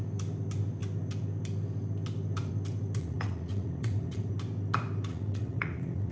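Granite pestle pounding spice ingredients in a stone mortar, about three sharp knocks a second, stopping shortly before the end. A steady low hum runs underneath.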